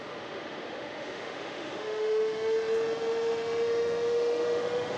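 Boeing 777-300ER's GE90-115B turbofan engines running as the airliner taxis: a steady jet rush. About two seconds in, it grows louder and a whine comes in that slowly rises in pitch, as thrust is added.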